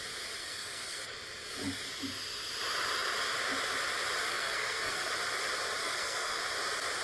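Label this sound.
torch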